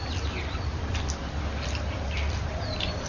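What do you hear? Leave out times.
Two people eating rice and fish curry by hand: wet chewing and lip-smacking clicks, with a few short squeaks, over a steady low hum.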